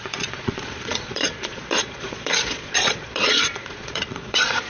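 Metal spoon stirring a simmering sauce in an aluminium pot, scraping and clinking against the pot wall now and then, over a low sizzle of the cooking sauce.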